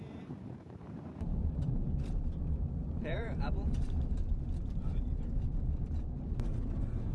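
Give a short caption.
Honda car driving on a dirt road, heard from inside the cabin.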